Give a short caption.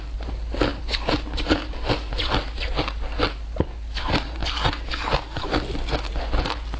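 Shaved ice being chewed, heard close up.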